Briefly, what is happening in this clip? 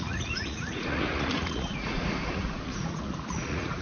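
Birds chirping over a quiet outdoor background hiss.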